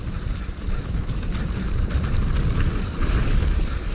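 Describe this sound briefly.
Steel hardtail 29er mountain bike ridden fast down a frozen trail. Tyres run over the icy dirt, the bike clatters with frequent clicks and rattles, and heavy wind buffets the camera microphone.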